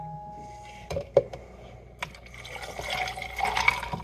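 A mixed cocktail poured from a metal cocktail shaker into a clear cup packed with ice and cucumber, a splashing pour building in the second half. A couple of light knocks come a little over a second in.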